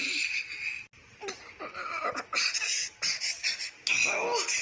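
A child's breathy laughter and panting in short broken bursts, with a brief pause about a second in.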